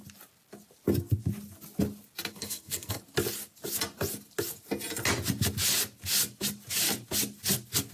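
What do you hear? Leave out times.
Cloth rag wiping rust remover off a steel hand saw blade.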